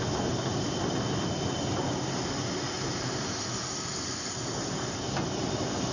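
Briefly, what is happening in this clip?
Cab din on the footplate of the GWR King class four-cylinder 4-6-0 steam locomotive King Edward II under way: a loud, steady mix of steam hiss and the locomotive running on the rails.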